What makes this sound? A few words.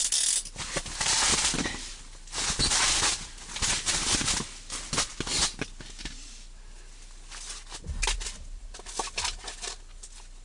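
handling noise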